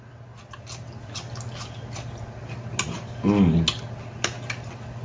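Close-up mouth sounds of eating chicken wings: scattered wet smacks and chewing clicks, with a short hummed "mm" about three and a half seconds in. A steady low hum runs underneath.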